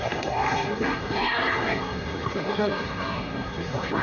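Spectators and coaches shouting and calling from the sideline of a youth soccer game, the loudest call about one and a half seconds in, with one sharp knock about two and a half seconds in.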